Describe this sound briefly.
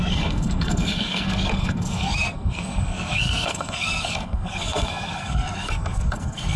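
Axial SCX24 Bronco micro crawler picking its way over rocks: its small electric motor and gears whir, with scattered light knocks and clatters as the tyres and chassis hit the stone. Birds chirp in the background.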